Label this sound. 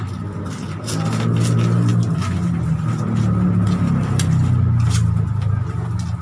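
engine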